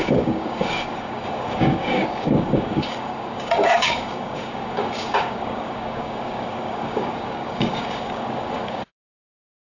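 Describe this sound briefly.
A metal utensil clinking and scraping on a baking sheet, a handful of scattered knocks, as baked pastries are lifted off into a cloth-lined basket, over a steady background hum.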